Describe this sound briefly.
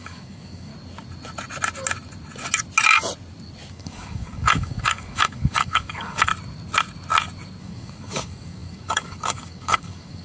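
Small knife cutting and chopping vegetables on a stone slab: sharp irregular taps and clicks.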